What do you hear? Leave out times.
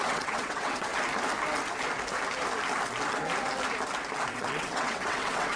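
A roomful of people applauding steadily in a long ovation, with a few voices faintly mixed in.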